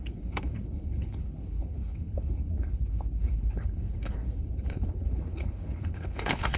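A person chewing a bite of soft cinnamon coffee cake: small wet mouth clicks throughout, with a cluster of louder ones near the end, over a steady low hum.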